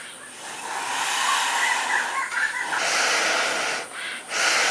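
A person blowing hard through a long thin blowpipe into glowing charcoal to fan the fire: a steady rushing hiss of air in two long blows, with a short pause for breath just after four seconds in.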